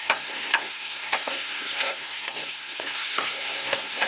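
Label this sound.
frying food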